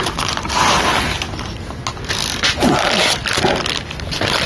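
Clear zip-lock plastic bag crinkling as it is handled and lifted out of a cardboard box, in irregular rustling bursts with a few sharp clicks, loudest in the second half.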